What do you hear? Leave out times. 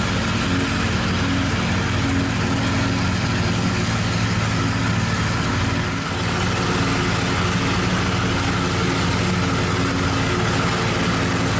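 New Idea 705 Uni System forage harvester with a Uni Chopper and corn head running under load as it cuts and chops standing corn for silage: a steady drone of engine and chopper.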